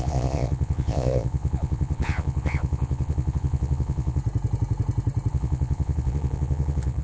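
A vehicle engine idling steadily with an even, fast throb, cutting off abruptly near the end.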